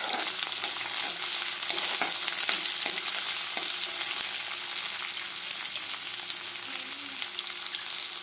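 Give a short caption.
Chopped onion sizzling in hot mustard oil in a kadhai, a steady frying hiss.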